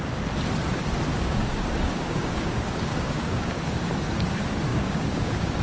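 Steady wash of the sea on a rocky shore, with a low, uneven wind rumble on the microphone.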